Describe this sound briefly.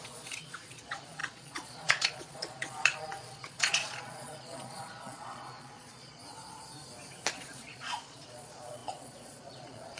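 Irregular sharp clicks and light taps of small plastic feeding items being handled.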